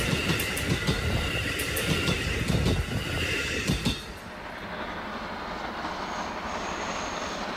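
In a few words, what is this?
steam train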